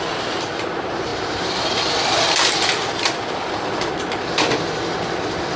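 A small toy vehicle's motor and plastic wheels running on a tiled floor: a steady noise broken by three sharp plastic clicks, the loudest about two seconds in.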